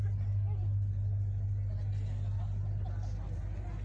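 A steady low hum under faint crowd chatter.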